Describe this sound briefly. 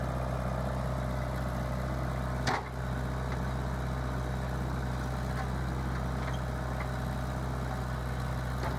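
Diesel engine of a New Holland skid steer running steadily as the machine drives and turns.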